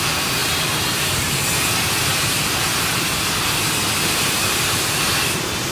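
Steady hum of distant city road traffic, a constant low rumble under a broad hiss; the higher hiss drops away near the end.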